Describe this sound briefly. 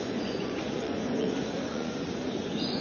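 Steady outdoor ambience, a low even rush, with a few faint bird chirps.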